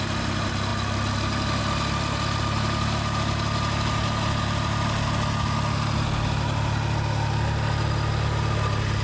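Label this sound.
tractor engine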